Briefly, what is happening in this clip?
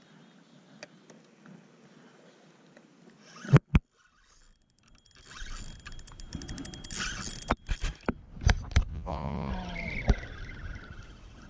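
A bass hooked and lost on a log while fishing from a boat.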